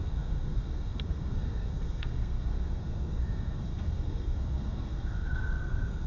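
Steady low rumble of room noise in a large hall, with a couple of faint clicks and a few brief faint high beeps.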